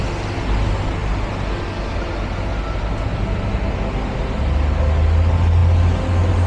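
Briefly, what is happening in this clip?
Busy city street traffic.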